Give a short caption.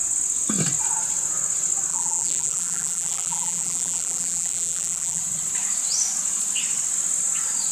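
A steady high-pitched insect drone with scattered bird chirps.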